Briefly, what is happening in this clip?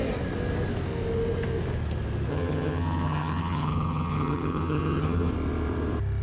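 ATV engine running under throttle on a dirt trail, its pitch rising and falling as the rider speeds up and eases off.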